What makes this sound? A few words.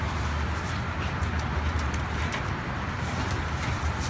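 room tone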